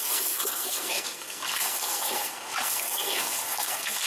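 Oscillating lawn sprinkler spraying water onto gravel with a steady hiss, and a German Shorthaired Pointer making a few short snaps and breath sounds as it bites at the spray. The spray hiss grows louder near the end.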